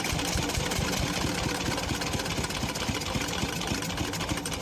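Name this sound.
diesel engine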